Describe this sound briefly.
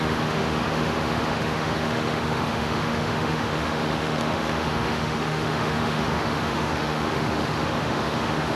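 CGS Hawk ultralight's engine and propeller running at a steady speed, an even drone with a constant rushing noise over it.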